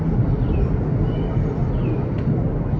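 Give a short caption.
Steady low rumble of city street and traffic noise, heard from high above the street.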